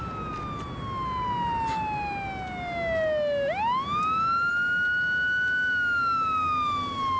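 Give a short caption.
Police car siren wailing.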